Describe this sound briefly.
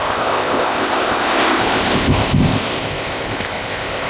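Ocean surf breaking and washing up a sandy beach, a continuous roar that swells and eases with the waves. Wind buffets the microphone with a low rumble.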